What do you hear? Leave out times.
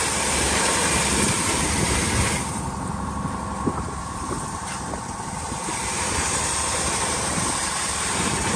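A sponge-fishing boat's engine running steadily under way, a low rumble with a faint steady tone above it and an even hiss over the top.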